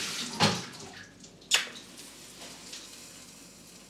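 Kitchen tap running briefly and turned off within the first second or so, then a single sharp clack of kitchenware near two seconds in, and quiet after.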